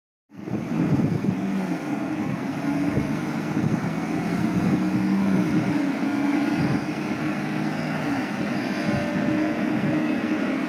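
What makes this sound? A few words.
car engine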